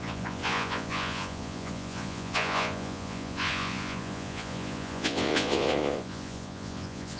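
Milky malt water in a large metal pot swished and sloshed by a wire mesh skimmer, in about four separate strokes.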